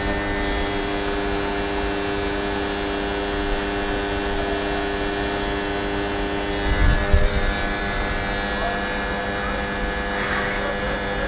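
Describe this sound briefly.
Steady electrical hum with several overtones and a low rumbling noise beneath it.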